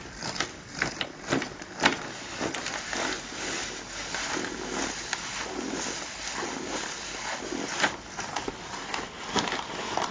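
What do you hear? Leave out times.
A self-moving 'Cat in the Bag' toy crinkling and rustling its bag as it travels across a wooden floor.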